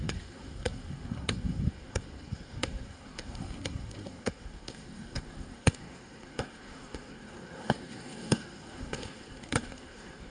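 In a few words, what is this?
hatchet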